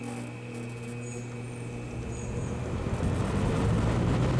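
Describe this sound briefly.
General Electric W-26 window box fan started on high.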